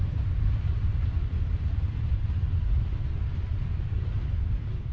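FPV drone in fast flight heard through its onboard camera: wind and propeller wash buffeting the microphone as a loud, steady, fluttering low rumble with a hiss above it.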